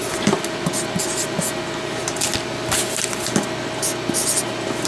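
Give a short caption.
Marker pen writing numbers on foil trading-card packs, in quiet short scratchy strokes, with the crinkle of the foil wrappers as packs are handled.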